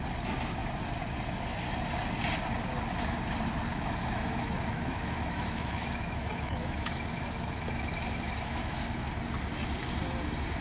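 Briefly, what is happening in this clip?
BR Class 31 diesel locomotive's English Electric V12 engine running with a steady low rumble as it moves slowly with a steam locomotive coupled behind.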